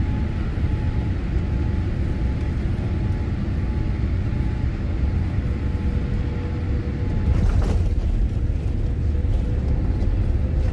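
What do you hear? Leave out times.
Jet airliner landing, heard from the cabin: a steady engine and air rumble.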